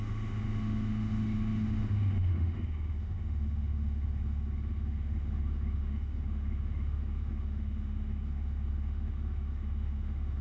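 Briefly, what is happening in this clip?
Light floatplane's propeller engine running steadily while taxiing on the water, a continuous low drone.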